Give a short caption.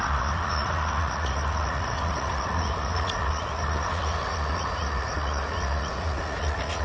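Diesel locomotive of a departing passenger train running at a distance: a steady low engine hum under an even, higher-pitched hiss.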